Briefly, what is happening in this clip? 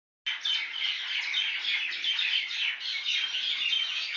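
Battered green chillies frying in hot oil in a small pan: a steady sizzle with fine crackling.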